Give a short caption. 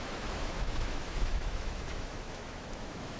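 Strong snowstorm wind blowing over the microphone.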